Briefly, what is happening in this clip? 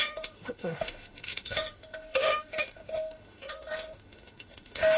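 Metal clinks and knocks as the gear-and-motor frame of an Emotator elevation rotator is worked into its aluminium housing. Parts bump and scrape against the housing edges, and some knocks leave a short ringing note.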